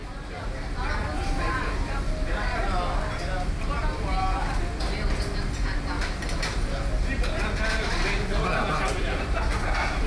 Sec., Tingzhou Rd., Zhongzheng Dist., Taipei City - Hot pot shop
Dining in the hot pot shop, Binaural recordings